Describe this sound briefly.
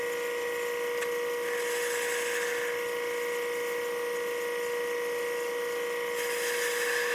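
Taig micro lathe running, its motor giving a steady whine while the chuck spins a graphite rod.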